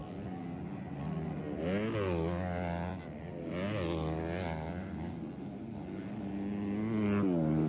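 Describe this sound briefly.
Several race motorcycles on a dirt grasstrack, their engines revving hard and overlapping. The pitch climbs and drops again and again as the riders open the throttle, shift and back off into the corners, and grows loudest as bikes pass close.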